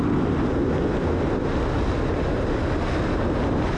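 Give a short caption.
Steady rush of wind and rumble picked up by a camera mounted on the SolarStratos solar-electric aircraft during its takeoff roll and lift-off, with no clear motor or propeller tone standing out.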